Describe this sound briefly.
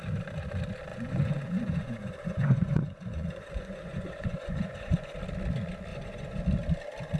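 Boat motor heard underwater as a faint steady hum, under heavy irregular low rumbling of water buffeting the camera housing.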